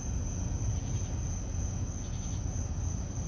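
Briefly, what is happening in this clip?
Crickets chirping in a steady high trill, over a low steady rumble.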